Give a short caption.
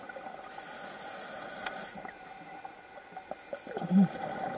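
Scuba diver breathing through a regulator underwater.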